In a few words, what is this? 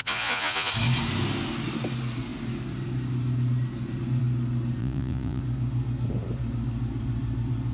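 car engine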